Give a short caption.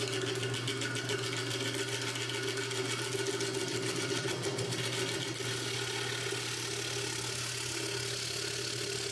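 Jet wood lathe motor humming steadily while a carbide turning tool cuts a spinning log blank, a continuous rasping scrape of tool on wood. The scrape breaks off briefly several times as the tool lifts from the wood, while the lathe hum carries on.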